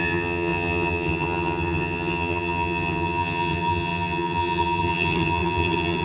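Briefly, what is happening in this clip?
Empty coal hopper cars rolling through a tight curve, their wheel flanges squealing against the rails in several steady, slowly shifting high tones over the low rumble of the wheels.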